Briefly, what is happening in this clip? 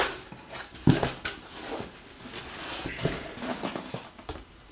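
Cardboard box being unpacked by hand: rustling of plastic air-cushion packing and cardboard flaps, with several knocks and thumps as a flat cardboard presentation box is shifted and lifted out.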